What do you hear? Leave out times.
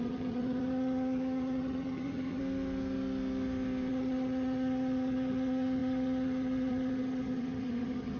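Motorcycle engines at a steady cruise, heard from the rider's seat of a Honda sportbike with wind rush.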